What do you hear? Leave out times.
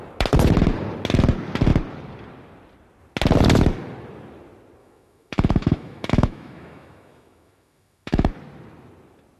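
Gunfire in short bursts and single shots, about ten at uneven intervals, each loud crack trailing off in a long echo.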